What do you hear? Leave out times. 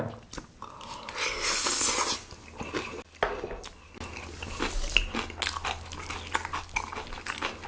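Close-miked chewing of spicy napa cabbage kimchi with rice and Spam: irregular wet crunches and bites throughout.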